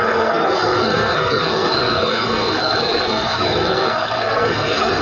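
SIEG X2D mini mill running with its end mill cutting into cast iron, a steady machining sound that does not let up.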